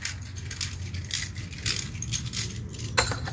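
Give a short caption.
Metal clinks and knocks of truck axle gears and bearings being handled and set down on a steel plate.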